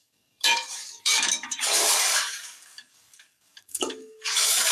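A metal spoon clattering and scraping against a steel pot as boiled mutton pieces are dropped in onto fried onions, in two spells, with a ringing clank about four seconds in.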